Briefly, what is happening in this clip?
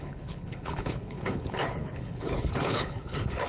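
Irregular metallic clicks and knocks from hands working on a bicycle's rear wheel.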